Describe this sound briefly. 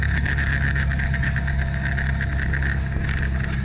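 Motorcycle engine running steadily under way, heard from a camera mounted on the bike, with a constant rush of noise over it.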